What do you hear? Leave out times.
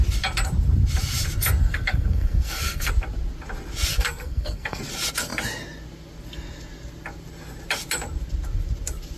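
Scattered clicks and small metal knocks as the ball joint end of an adjustable track bar is worked by hand against the axle mount, trying to line it up with the hole.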